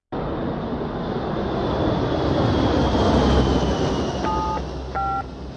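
Jet aircraft engine noise, a steady rush with a high whine slowly falling in pitch. Near the end, three telephone keypad tones are dialed, each a short two-note beep.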